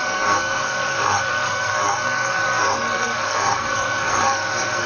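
Small CNC milling machine's 6 mm four-flute end mill cutting steel plate: a steady, high-pitched cutting noise of spindle and chips, with one constant whistle-like tone running through it.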